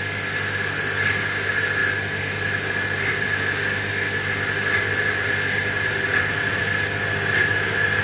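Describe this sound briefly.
Mini CNC wood-turning lathe running: the spindle motor whines steadily while the cutter shaves softwood into a sphere.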